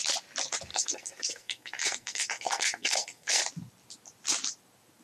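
Foil booster pack wrapper crinkling and tearing as it is opened by hand: a run of short, irregular crackles that stops near the end.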